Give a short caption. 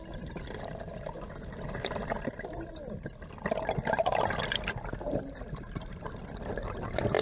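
Muffled underwater sound from a camera on a freediver's ascent along a dive line: faint gurgles and scattered knocks.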